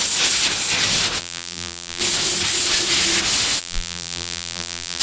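Blackboard duster wiping chalk off a chalkboard in repeated, quiet rubbing strokes.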